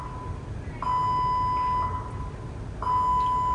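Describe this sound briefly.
Ship's general emergency alarm horn played back through a TV's speaker.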